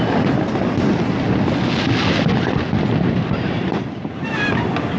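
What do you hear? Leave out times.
Firecrackers and aerial fireworks going off all over a city at once.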